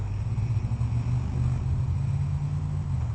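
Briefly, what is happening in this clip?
Steady low rumble of wind buffeting the camera microphone, swelling and easing.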